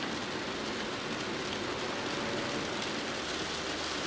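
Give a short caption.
Heavy rain beating on a small kei van's windshield and roof, heard from inside the cabin as the van drives on a wet road.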